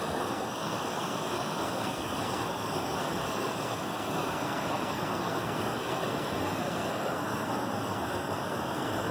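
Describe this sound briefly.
Floodwater rushing through a swollen, muddy creek and churning over rocks: a steady noise of white water.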